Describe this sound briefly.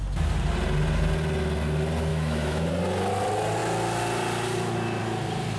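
Maserati Quattroporte V8 idling steadily.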